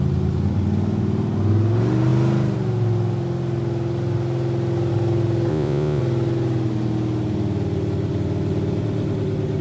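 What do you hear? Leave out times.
Off-road race buggy's engine running steadily with short throttle blips.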